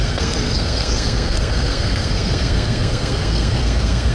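Steady outdoor street ambience: a low rumble of road traffic with a few faint, short, high bird chirps.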